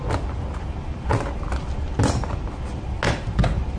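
Handling noise at a leather-working bench: a handful of light, sharp taps and knocks as leather pieces and tools are moved about on a cutting mat, the loudest about three seconds in.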